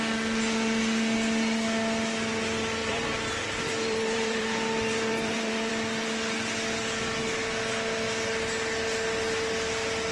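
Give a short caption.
Hydraulic waste paper baler running: a steady machine drone of two low held tones over an even hiss, from its hydraulic pump and motor.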